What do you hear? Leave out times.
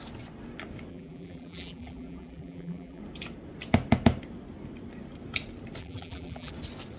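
A utensil stirring and folding shredded cheese into a thick chicken wing dip in a metal pot: soft scraping and squishing with small clicks.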